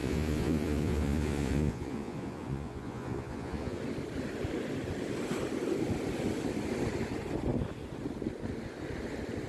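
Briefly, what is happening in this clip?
Sea waves breaking and washing up a sandy beach, with wind buffeting the microphone.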